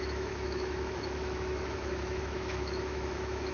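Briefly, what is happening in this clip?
IMT 539 tractor's diesel engine running at a steady working speed, heard from inside the cab while the tractor spreads fertiliser across a field.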